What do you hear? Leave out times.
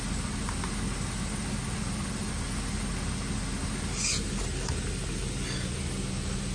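Infiniti M37's V6 engine idling steadily with a low rumble.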